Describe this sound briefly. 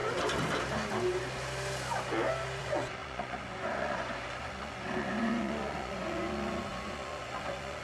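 Forestry forwarder's diesel engine running steadily under load while the hydraulic crane works the logs, its hydraulic whine shifting in pitch.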